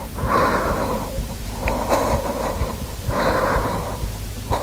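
A woman's faint, steady breathing, four breaths in and out at an even pace of about one every second and a half, while holding a strenuous leg lift.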